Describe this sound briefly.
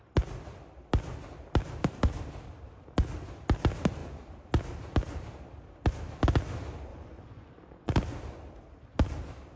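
Fireworks display.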